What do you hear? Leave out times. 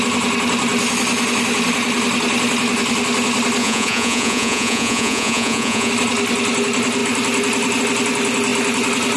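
Shop air compressor running with a steady, even drone. A higher hiss rises several times over it.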